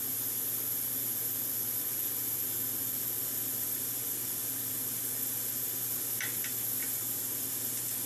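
Steady hiss of a gas (butane) soldering iron burning at the tip while a joint is heated, with a steady low hum beneath it. A few faint clicks come about six seconds in.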